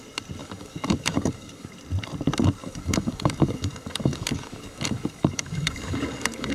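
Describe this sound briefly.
Scuba diver's own regulator and bubbles heard through an underwater camera housing: irregular clicks and low gurgling.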